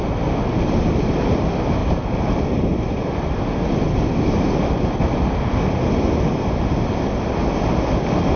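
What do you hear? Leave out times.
Steady, loud rush of wind buffeting a helmet-mounted camera's microphone during a fast downhill ski run, mixed with the hiss of skis carving over packed snow.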